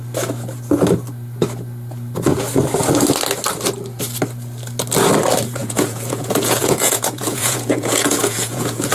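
Plastic packaging crinkling and rustling as it is handled, with small knocks, sparse at first and busier from about two seconds in.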